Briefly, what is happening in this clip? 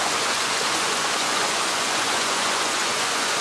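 Mountain stream rushing steadily.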